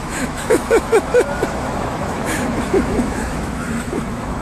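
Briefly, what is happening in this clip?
Steady city street traffic noise.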